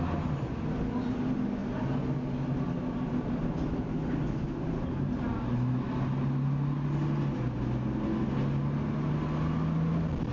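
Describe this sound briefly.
Leyland Lynx Mk2 bus under way, its six-cylinder Cummins L10 diesel heard from inside the saloon. The engine note holds steady and shifts up and down in steps several times as the bus changes speed.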